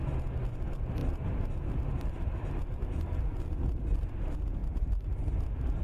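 Car interior road and engine noise at highway speed, a loud, steady low rumble picked up by a dashcam microphone.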